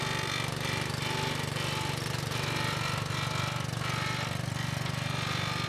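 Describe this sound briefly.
The pump motor of a horse-drawn 55-gallon produce sprayer running steadily with a fast, even chugging pulse while the boom sprays.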